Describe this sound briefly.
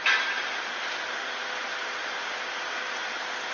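Railway train noise: a steady hiss.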